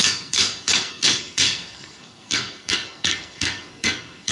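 Hand hammer tapping the red-hot tapered end of a bar on the anvil, curling it into a scroll. Quick, light blows at about three a second, with a short pause near the middle.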